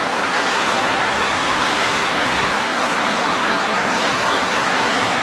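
Flood Geyser's vent boiling up in low, splashing surges of hot water and steam, a steady rushing, surf-like noise.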